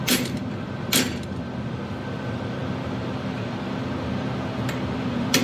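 Hand hammer striking a thin fuller held against a small forged steel turtle on the anvil horn: three blows in the first second or so, then three quick blows near the end. A steady hum runs underneath.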